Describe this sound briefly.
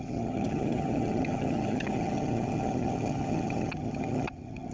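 Ruud Achiever RP14 heat pump's outdoor unit in its defrost cycle: the compressor hums steadily with the outdoor fan stopped.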